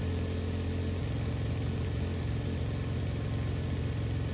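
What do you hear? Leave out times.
Ducar 212 single-cylinder OHV four-stroke engine running at a steady speed with its governor removed and a rev-limiting ignition coil fitted.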